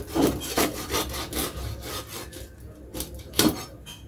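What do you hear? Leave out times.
A piece of hilsa fish being scraped and cut against a boti's fixed curved blade.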